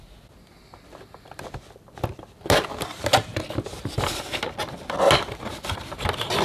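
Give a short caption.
Handling and unboxing of a cardboard vinyl-figure box: a few scattered knocks and taps.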